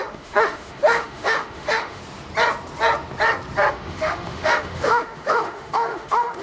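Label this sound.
dog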